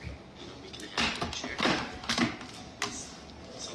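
A few sharp knocks and clacks as a plastic blender jar is handled and set onto its base on a kitchen counter.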